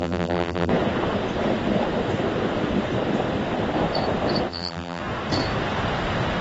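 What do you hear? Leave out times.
Steady, faint outdoor background noise, an even hiss.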